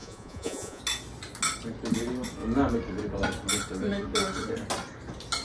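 Metal forks and spoons clinking and scraping against ceramic plates and serving dishes as people eat, in repeated irregular clinks.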